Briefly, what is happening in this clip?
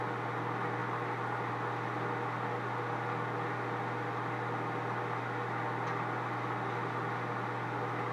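Countertop microwave oven running: a steady low hum with an even whirring noise over it.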